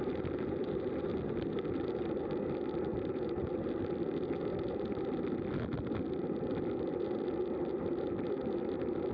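Steady rush of wind on the microphone and road-bike tyres rolling on asphalt at about 35–39 km/h in a group ride, with one brief knock about six seconds in.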